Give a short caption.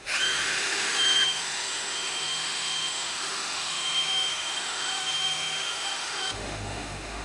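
Ryobi cordless drill spinning a foam polishing pad on a boat hull.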